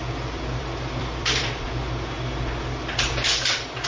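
Objects handled at a kitchen sink: one short sharp clatter, then a quick run of four or five light clicks about three seconds in, over a steady low hum.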